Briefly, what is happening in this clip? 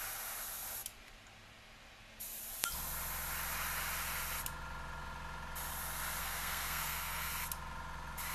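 Airbrush spraying black paint in hissing bursts with short breaks between them.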